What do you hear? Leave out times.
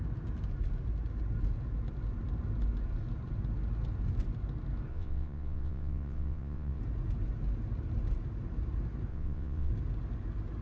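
Steady road and engine rumble heard inside a small Ford's cabin while driving, with tyre noise from new winter tyres on a wet road.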